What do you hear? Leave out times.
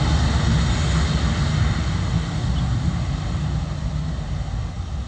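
Airbus A320 airliner's jet engines running as it taxis and turns on the runway.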